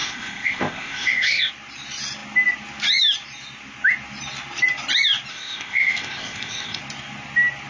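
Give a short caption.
Lovebird chirping: a string of short, shrill calls, several of them louder and sliding up and down in pitch, over a faint steady hum.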